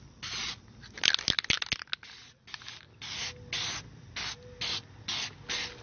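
Aerosol spray-paint can spraying light coats in short hissing bursts, about two a second. A brief run of sharp clicks and rattles comes about one and a half seconds in.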